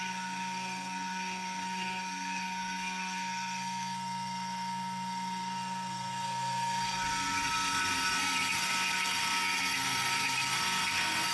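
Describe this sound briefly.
300 W spindle of a DIY CNC router running with a steady whine while its 3 mm flat end mill cuts a 1 mm deep slot in a wooden board.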